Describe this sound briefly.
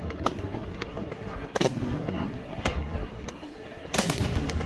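Fireworks display: aerial shells bursting in a continuous series of sharp bangs.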